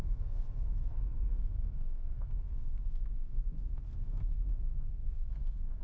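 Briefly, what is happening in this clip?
Cabin rumble of a Daihatsu Hijet Cargo kei van driving on a gravel and dirt track: its small three-cylinder engine and tyres make a steady, loud, low rumble, with scattered ticks from the road surface.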